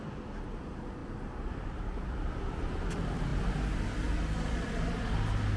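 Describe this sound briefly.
Town-centre road traffic: cars and vans going by with a steady low rumble.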